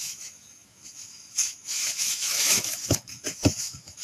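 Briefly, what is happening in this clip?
Irregular scratching, rustling and small clicks of a needle and embroidery thread being pulled through cloth, with fingers handling the fabric, as cast-on stitches are worked.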